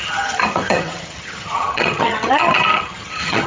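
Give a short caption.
Wooden spatula scraping and knocking in a kadai as the fried chilli potato bread mixture is scooped out into a plastic bowl, with several sharp knocks spread through.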